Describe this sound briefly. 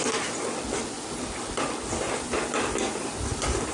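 A metal skimmer clinks and scrapes against a metal kadhai in irregular knocks as fried bread slices are scooped out of hot oil, over a light steady sizzle of the oil.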